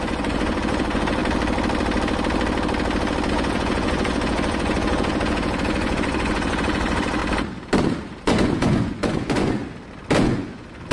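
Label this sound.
firecracker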